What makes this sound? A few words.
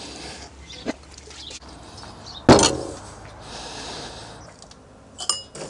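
running water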